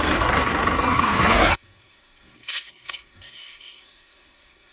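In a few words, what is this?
tractor engine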